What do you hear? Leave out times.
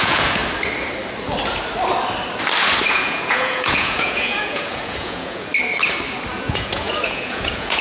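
Badminton rally in a large, echoing sports hall: repeated sharp racket strikes on the shuttlecock and short shoe squeaks on the court floor, with voices from around the hall.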